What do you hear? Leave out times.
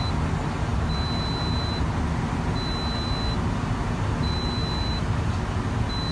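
Diesel engine of a compact excavator running under load as it digs, a steady low rumble.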